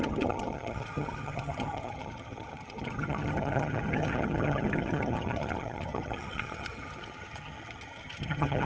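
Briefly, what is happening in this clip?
Scuba diver's regulator breathing heard underwater.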